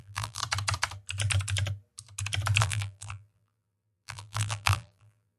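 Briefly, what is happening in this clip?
Computer keyboard typing in about six quick bursts of keystrokes, separated by short pauses.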